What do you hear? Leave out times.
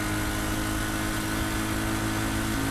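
Small single-cylinder four-stroke engine of a CT70-clone mini bike, heard from on board while riding: steady cruising.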